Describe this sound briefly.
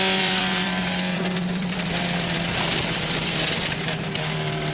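A small car's four-cylinder engine heard from inside the cabin, revving up and down as it is driven hard on a dirt road.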